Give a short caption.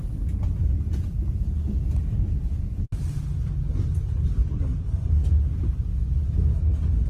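Passenger train running at speed, heard from inside the carriage as a steady low rumble.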